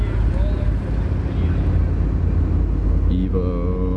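Steady low rumble of a car creeping in a slow line, heard from inside the cabin, with a voice starting near the end.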